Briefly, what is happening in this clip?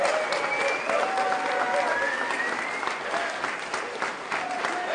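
An audience applauding steadily, with voices calling out over the clapping.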